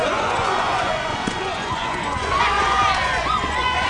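A group of young men shouting and yelling at once as they run, with no clear words.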